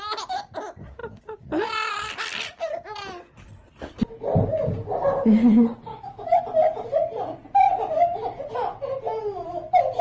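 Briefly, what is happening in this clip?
A baby laughing hard in repeated high squeals and belly laughs.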